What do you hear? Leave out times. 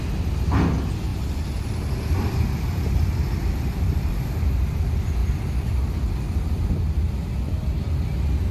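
Tour coach's engine running in a low, steady rumble as it drives slowly up the steel ramp into a ferry.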